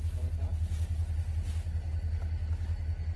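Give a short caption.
Wind buffeting the microphone: a steady low rumble that pulses slightly.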